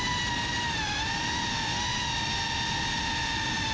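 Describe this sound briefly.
GEPRC CineLog35 cinewhoop's brushless motors and ducted propellers running with a steady whine, picked up by its onboard GoPro, over rushing air.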